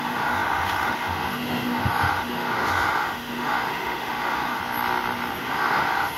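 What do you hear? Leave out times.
A boat's engine running steadily.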